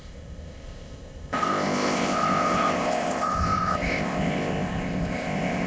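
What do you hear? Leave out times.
Caterpillar 140M motor grader's diesel engine running under load.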